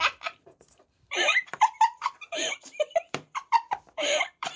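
Giggling laughter: a run of short, high-pitched bursts of laughing, with a brief lull about a second in.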